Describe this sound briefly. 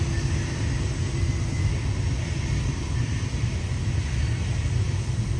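Freight trains on the line.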